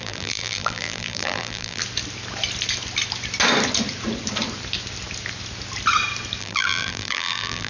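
Water trickling and dripping from a leaking pipe fitting, with a few knocks and one sharp knock about three seconds in. Near the end a man gives three short, high-pitched yelping cries.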